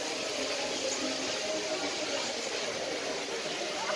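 Steady background noise aboard a moving amusement-park flying-elephant ride, with faint crowd voices mixed in.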